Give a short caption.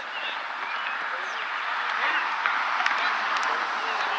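Many overlapping voices calling and chattering across an open soccer field.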